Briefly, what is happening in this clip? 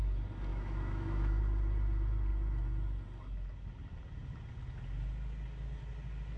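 4WD engine running as it drives along a dirt track.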